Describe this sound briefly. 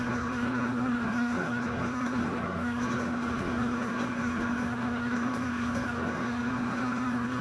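Grizzly G0705 geared-head mill/drill running steadily, its motor and gearbox giving a constant hum and whine, while the table is hand-fed to take a light facing cut across an old vise.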